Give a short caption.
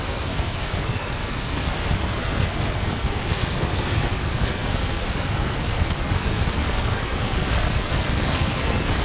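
Wind buffeting an outdoor microphone: a steady rushing noise with a heavy low rumble, and no distinct animal calls.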